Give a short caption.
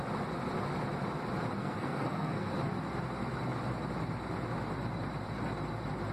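Panzer 38(t) tank's engine and tracks running steadily as it drives, heard from on board.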